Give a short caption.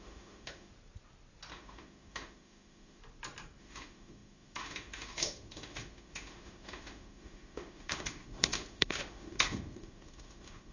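Irregular clicks, clinks and rattles as a toddler handles an open dishwasher.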